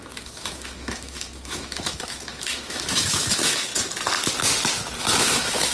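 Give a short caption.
Plastic shrink wrap on a Blu-ray case being slit with a utility knife and peeled off, faint crinkling and tearing with scattered crackles.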